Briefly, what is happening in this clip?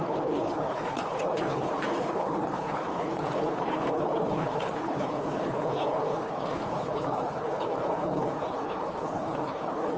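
Open-air background noise with a steady rush like wind on the microphone, broken by a few brief sharp swishes or ticks.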